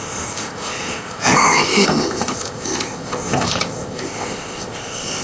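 Small clicks, rattles and scraping of metal parts as the choke rod, its spring and washers are worked into place by hand. There is a louder, rougher scrape about a second in.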